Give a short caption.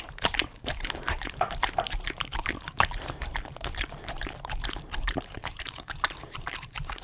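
Close-miked Samoyed dog licking yogurt off a glass and a wooden board: a fast, continuous run of wet tongue smacks and clicks.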